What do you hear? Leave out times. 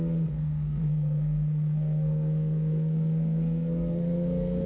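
Classic car's engine and exhaust heard from inside the cabin, pulling at fairly steady revs.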